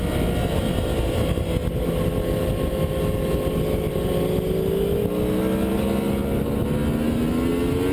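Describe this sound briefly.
2009 Yamaha R1 crossplane inline-four sportbike engine heard from on board at track speed. Its pitch rises and falls in long sweeps as the rider accelerates and rolls off, over a steady rush of wind.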